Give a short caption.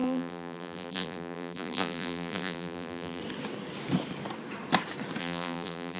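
Pages of a paperback book being turned and handled: several sharp papery rustles and taps at irregular intervals.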